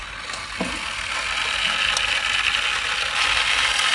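Metal lid and parts of a Weber charcoal kettle grill being handled: a sharp click, then a knock about a second in. After that comes a steady sizzle that grows louder, from hot water and fat in the drip pan inside the grill.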